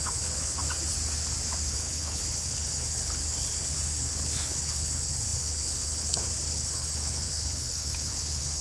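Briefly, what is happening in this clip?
Forest ambience: a steady, high-pitched insect drone, with a low rumble underneath and a few faint clicks and one small chirp.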